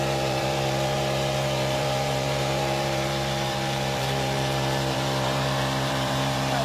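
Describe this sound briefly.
Four-stroke petrol engine of a power sprayer running steadily at a constant speed, driving the sprayer's piston pump.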